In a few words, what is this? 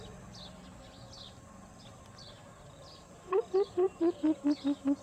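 coucal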